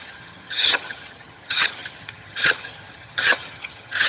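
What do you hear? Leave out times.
A file knife whittling a dry spruce stick.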